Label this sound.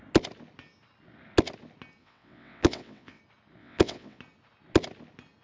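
rifle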